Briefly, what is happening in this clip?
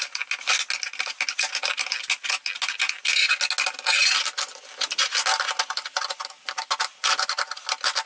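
Sandblasting of small metal toy parts: a dense gritty hiss full of rapid ticks from the abrasive striking metal.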